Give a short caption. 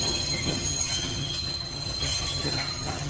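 New York City subway train running, heard from inside the car: a steady rumble.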